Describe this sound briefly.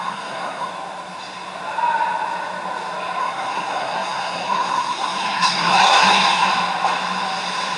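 Ice hockey play on a rink: skate blades scraping the ice and sticks and puck clacking, with one sharp crack.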